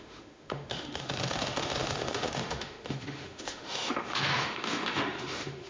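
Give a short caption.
Tarot cards being shuffled by hand on a tabletop.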